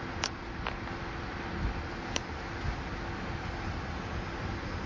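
Cockpit noise of a Boeing 767 taxiing: a steady rushing with a faint steady hum underneath, and a few sharp clicks in the first half.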